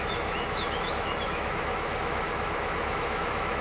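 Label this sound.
diesel locomotive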